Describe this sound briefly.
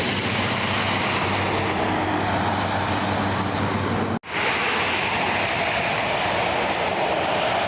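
Buses and other traffic passing at speed on a highway: steady engine and tyre noise with a low engine hum. Four brief dropouts break it where clips are joined.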